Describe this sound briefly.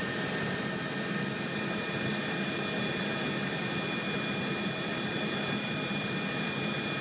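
Aircraft engine running steadily and loud, a constant hum with several high whining tones held over it.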